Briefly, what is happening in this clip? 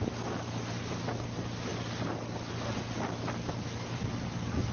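A boat's engine running steadily with a low drone, under wind and water noise.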